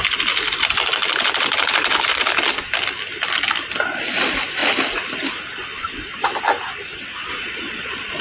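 Small plastic sachet of ume-shiso furikake being shaken and rustled over a mess tin of rice, giving a fast crackly patter for about three seconds. Softer plastic rustling follows around four seconds in, then a sharp click and a couple of light knocks.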